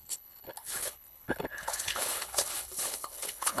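Plastic rubbish bags and paper rustling and crinkling as a gloved hand rummages through a bin of household rubbish, with small clicks of objects being shifted.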